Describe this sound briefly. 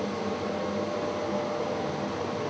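Steady hum of screen-printing workshop machinery, carrying several steady tones.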